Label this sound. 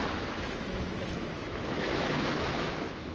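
ocean waves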